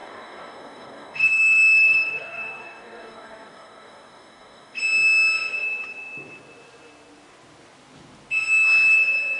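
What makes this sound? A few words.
tone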